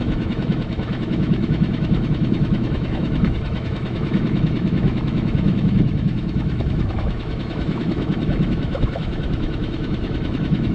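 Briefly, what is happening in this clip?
Small boat's outboard motor idling steadily, a low, even rumble.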